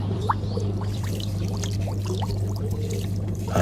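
Aquarium water bubbling and trickling, with many small quick bubble blips over a steady low hum.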